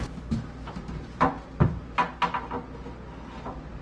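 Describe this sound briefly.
Handling noise of tools and materials at a wooden door.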